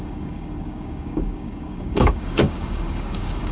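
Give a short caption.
A car's front door being opened from outside.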